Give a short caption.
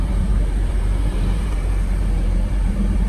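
Nissan Juke engine idling, heard from inside the cabin.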